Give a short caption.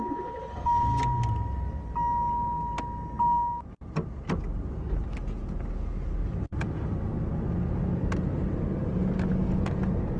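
Inside the cabin of a 1991 Chevrolet Caprice Classic with its 305 V8.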